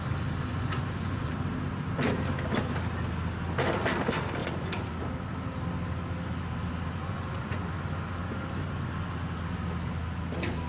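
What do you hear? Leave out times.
Long-arm Komatsu PC200 excavator's diesel engine running steadily under working load.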